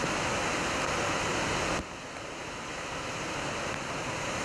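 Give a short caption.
Typhoon-swollen, muddy river in flood churning over and below a weir: a loud, steady rush of turbulent water.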